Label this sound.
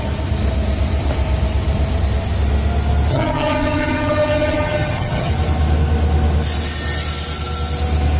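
train horn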